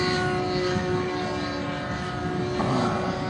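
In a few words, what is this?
model aircraft engine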